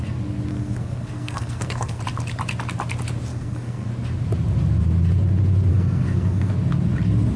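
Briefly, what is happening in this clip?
Desk handling noise.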